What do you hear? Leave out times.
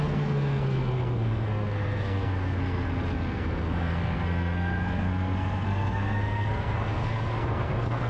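Engine of an open-wheel single-seat race car running at speed on track, heard onboard over wind and road noise.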